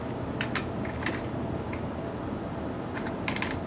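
Keys being typed on a computer keyboard: a handful of separate keystrokes in small clusters over a steady low hum.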